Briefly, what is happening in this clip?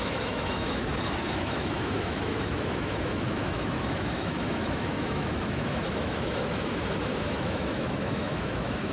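Steady rush of airflow and turboprop engine noise inside a C-130J's cargo hold with the rear ramp open in flight.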